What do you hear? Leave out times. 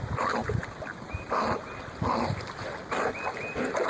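A dog swimming to the bank of a pond and climbing out.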